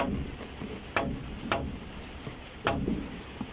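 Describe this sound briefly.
Small hand trowel knocking against the sides of a plastic tub as it scoops and works potting soil.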